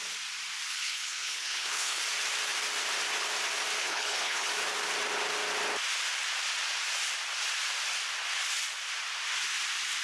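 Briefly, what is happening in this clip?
Boat engine noise mixed with rushing water: a loud, steady rasping noise carrying a low hum and higher whining tones.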